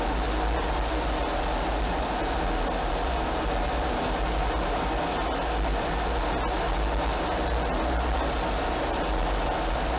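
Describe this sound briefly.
Steady, loud roar of a carrier fighter jet's engines running on the flight deck, mixed with wind buffeting the microphone. It holds level throughout, with no spool-up or fly-by.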